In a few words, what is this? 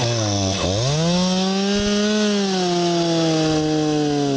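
chainsaw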